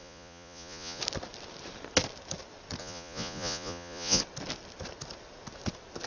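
Computer keyboard typing: a run of irregular keystroke clicks, two of them louder, about two and four seconds in.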